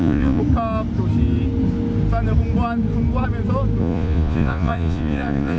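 A man speaking Korean over a loud, steady low rumble of background noise.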